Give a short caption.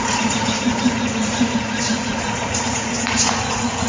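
Rostock MAX delta 3D printer running a print: a steady mechanical hum from its motors and fans.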